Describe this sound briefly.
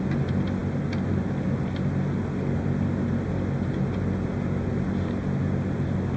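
Steady low hum of background room noise, with a few faint ticks as thin wires are twisted together by hand.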